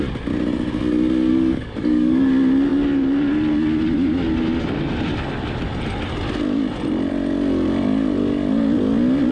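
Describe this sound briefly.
KTM 300 two-stroke dirt bike engine under way, its pitch rising and falling as the throttle is worked.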